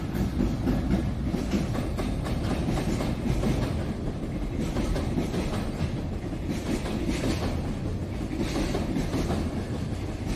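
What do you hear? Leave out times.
A JR Freight container train passing close by, its wagon wheels clattering over the rail joints in a repeating rhythm.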